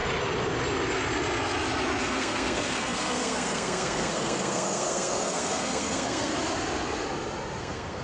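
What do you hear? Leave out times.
Twin-engine jet airliner passing low overhead on final approach.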